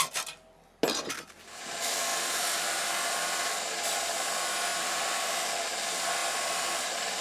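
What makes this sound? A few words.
hacksaw, sander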